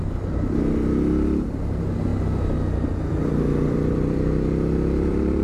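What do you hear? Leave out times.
Suzuki V-Strom 1050XT's V-twin engine running on the move.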